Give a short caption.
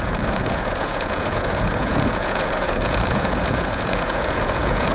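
Rain falling on a car's roof and windshield, heard from inside the cabin as a steady hiss with faint scattered ticks of drops, over the low hum of the car.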